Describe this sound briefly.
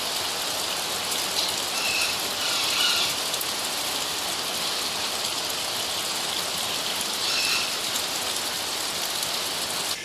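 Steady rain falling, with short high bird calls a few times.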